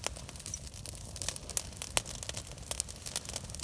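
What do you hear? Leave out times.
Freshly lit campfire of dry twigs and brushwood burning hard, crackling and popping irregularly over a low steady rumble.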